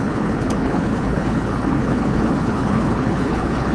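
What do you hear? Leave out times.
Steady road noise inside a moving car on a motorway.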